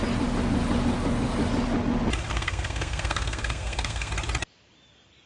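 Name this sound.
toy motor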